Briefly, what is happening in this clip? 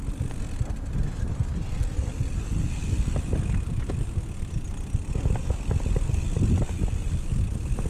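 Mountain bike ridden down a dirt singletrack: a steady rumble of wind and tyres on the microphone, with the bike knocking and rattling over bumps.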